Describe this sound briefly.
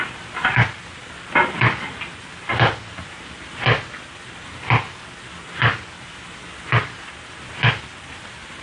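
A series of sharp knocks and clicks: a few close together.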